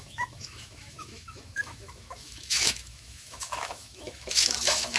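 Young puppies whimpering: several short, high squeaks in the first two seconds, with a couple of brief scuffling noises later on.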